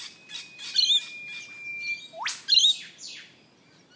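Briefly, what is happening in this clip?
Birds chirping and calling, among them an eastern whipbird.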